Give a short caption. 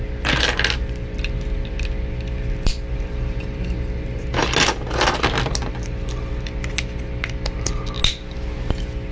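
Plastic Lego Hero Factory parts being handled and set down on a laptop lid: scattered sharp clicks and two short rattles of pieces knocking together. A faint steady hum runs underneath.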